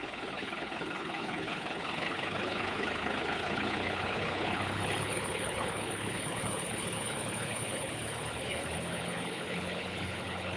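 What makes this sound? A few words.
tractor engine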